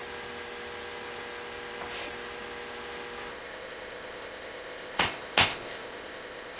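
A stick of chalk tapping and scraping on a chalkboard in about six short strokes during the last three seconds, as letters are written. A steady electrical hum runs underneath.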